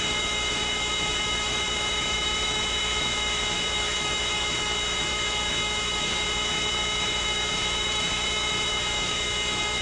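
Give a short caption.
Coast Guard rescue helicopter running at a hover, its engine and rotor noise a steady, unchanging drone with a low rumble and several fixed high whining tones, heard from a camera mounted on the aircraft.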